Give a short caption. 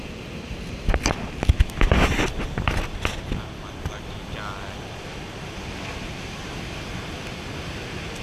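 Steady rush of ocean surf and wind, broken by two bursts of sharp crackling clicks.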